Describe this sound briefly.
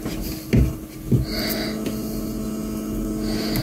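Steady electrical mains hum.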